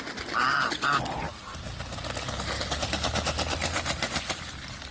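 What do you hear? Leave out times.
A flock of domestic ducks calling with repeated short, honking quacks.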